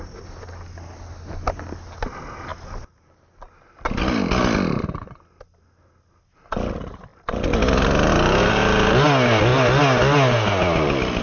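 Gasoline chainsaw running. It comes first in two short bursts cut off by sudden silences, then runs steadily from about two-thirds of the way in, revving up and down quickly several times.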